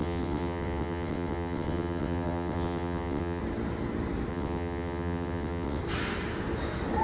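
R46 subway train standing in the station, its motors and air-conditioning giving a steady low hum. About six seconds in, a short sharp burst of air hisses from the train.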